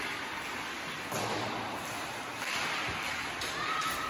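Ice hockey play: a loud knock with a low boom about one and a half seconds in, then a second, lighter knock about a second later, over steady rink noise.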